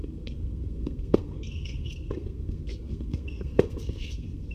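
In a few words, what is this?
tennis racket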